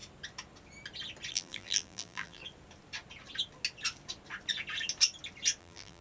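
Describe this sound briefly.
A budgerigar preening.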